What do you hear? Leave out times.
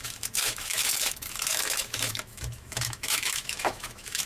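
Sports trading-card packs being opened and handled: crinkling wrappers and quick clicking, flicking cards, coming in dense, irregular bursts with short lulls.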